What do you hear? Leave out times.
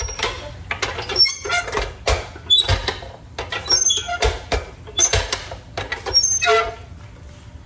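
Large hinged tortilla press being worked by its lever handle: repeated sharp knocks and clacks of the lid and lever.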